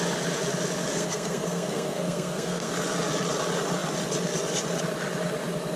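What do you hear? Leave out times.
Great Stuff Big Gap Filler expanding spray foam hissing from its can in short spurts as it is run into the gaps around a foam-board vent cover.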